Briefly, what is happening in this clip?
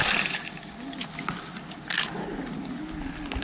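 A few separate crunches and clicks from an angler moving on a pebbly lake shore and handling a spinning rod and reel.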